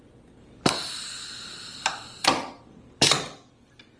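Golf shaft being unclamped and slid out of a tip-stiffness testing machine: a metallic clank about a second in that rings on for about a second, then three sharper knocks of metal parts and shaft.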